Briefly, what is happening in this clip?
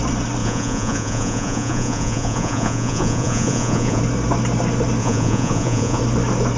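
Reef aquarium's water circulation: a steady trickle of running water over an even low hum.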